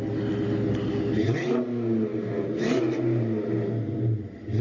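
Chrysler 300C's 5.7-litre Hemi V8 idling and revved in three quick throttle blips, about one and a half seconds in, around three seconds in and again at the very end.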